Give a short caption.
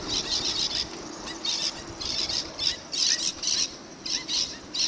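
Steel wheels of a 5-inch gauge model tram train squealing against the rails on curved track, in many short, irregular high-pitched squeals.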